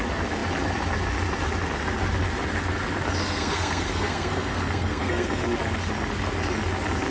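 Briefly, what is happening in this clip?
Thick rosé tteokbokki sauce bubbling and popping steadily in a pan as it simmers, over a low steady hum.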